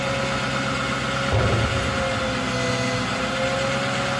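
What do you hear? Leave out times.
Pickup truck's engine running under load as its hook-lift hydraulics pull a steel mini roll-off bin up onto the bed, the drone rising and falling in pitch as the arm works.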